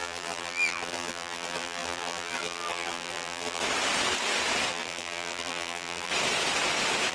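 Rain falling on a tarpaulin-covered tent, a steady hiss, with a brief high voice about half a second in.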